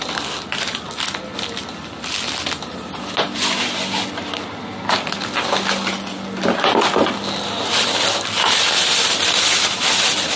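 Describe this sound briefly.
Plastic packaging crinkling and rustling as a DVD player is lifted from its cardboard box and unwrapped.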